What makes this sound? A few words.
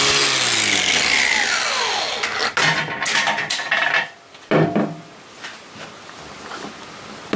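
angle grinder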